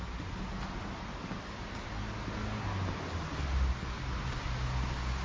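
Road traffic noise: a steady rumble and hiss, the low rumble growing stronger about three and a half seconds in.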